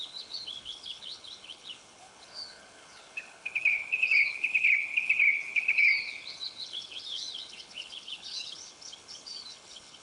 Blair witch, Moffat, UK - Horror or zen
Is Blair witching around here?
Scotland, United Kingdom